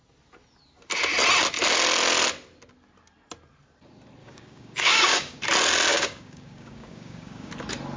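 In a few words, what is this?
impact wrench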